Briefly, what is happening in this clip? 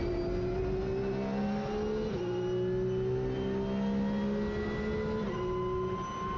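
Porsche 992 GT3 Cup's flat-six racing engine heard from inside the cockpit, under load.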